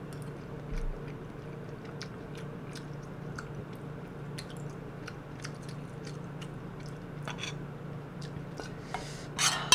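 Metal spoon clicking against a bowl and quiet chewing, with a steady low hum underneath; a louder, brief scraping clatter comes near the end.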